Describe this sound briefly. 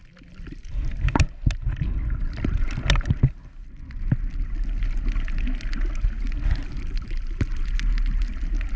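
Muffled underwater sound picked up by a camera below the surface: a steady low rumble of moving water with a fine crackle.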